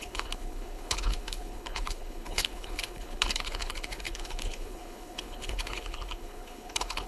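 Typing on a computer keyboard: a run of irregular keystroke clicks, with a faint steady hum underneath.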